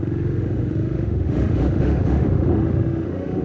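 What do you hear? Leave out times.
Stock 2016 Kawasaki KLX110 pit bike's small single-cylinder four-stroke engine running under throttle as it is ridden.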